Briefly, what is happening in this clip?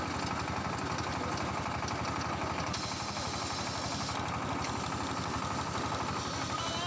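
Small clay wire-cut brick machine running steadily, giving a constant mechanical drone with a fast, even pulsing beat.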